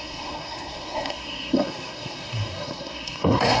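A man drinking water from a glass: a few faint swallows and small glass sounds as he drinks and sets the glass down. Near the end he takes a breath and starts speaking.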